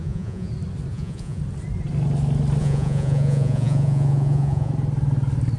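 An engine running, a steady low drone with a fast even pulse that grows louder about two seconds in and holds, over a low wind rumble.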